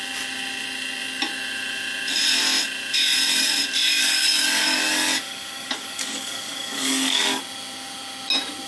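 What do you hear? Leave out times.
Small wood lathe running with a steady motor hum, a turned wooden spindle spinning between centres.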